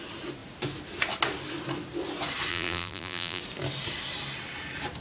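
A sheet of plain 80 g printer paper being folded along its diagonal and creased by hand: faint rustling and rubbing as fingers press and run along the fold, with a couple of sharp crackles a little over half a second in.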